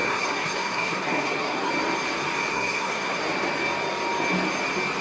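Dyson cordless stick vacuum running steadily, a loud rushing airflow with a high-pitched motor whine, as its motorized floor head is pushed over a dusty floor. The whine stops right at the end.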